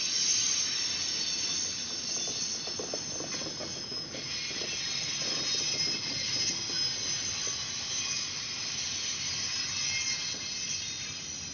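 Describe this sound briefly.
Freight train cars rolling past, with steady high-pitched wheel squeal over the rumble of the wheels and some clickety-clack at the rail joints.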